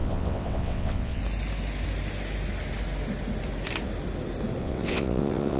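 Steady hiss of a wet street with a low rumble, as an Alstom Citadis 302 tram approaches and its running noise grows louder toward the end. There are two short sharp clicks about three and a half and four and a half seconds in.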